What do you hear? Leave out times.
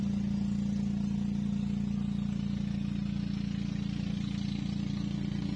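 An engine running steadily at an unchanging speed, its pitch holding level throughout.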